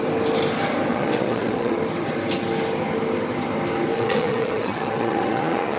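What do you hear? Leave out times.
Plastic film squeezer (screw-press dewatering machine) running.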